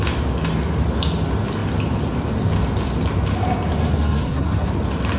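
Raindrops dripping into a basement: irregular drips and a few short, pitched plinks over a steady low rumble.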